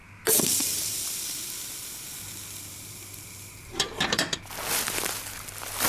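Campfire being doused with water: a sudden hiss of steam off the embers about half a second in, fading away over the next few seconds. Then a few clicks and rustling noises.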